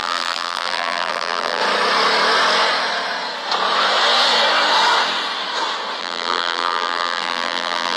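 Small motorcycle engine revving up and down under a loud noisy hiss while the bike is spun in tight circles. The sound dips briefly twice, about three and a half and five and a half seconds in.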